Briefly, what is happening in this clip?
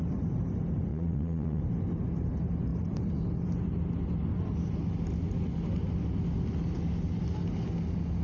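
Cabin noise of a jet airliner descending on approach: a steady rush of engines and airflow with a constant low hum.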